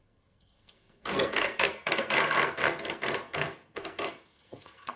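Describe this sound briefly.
Utility knife blade scoring thin painted perforated sheet metal along a steel straight edge: three long scraping strokes with short pauses between, each full of rapid ticks as the blade crosses the rows of holes. The scoring cuts through the paint along the line where the sheet will be bent and snapped.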